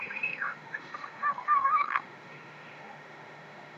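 A few faint, high chirping bird calls in quick succession during the first two seconds, then only a low, steady background hiss.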